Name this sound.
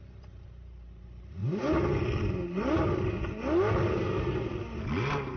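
car engine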